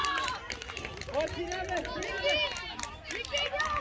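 Shouts and talk from several players and spectators around a football pitch, unclear as words, over a steady low rumble.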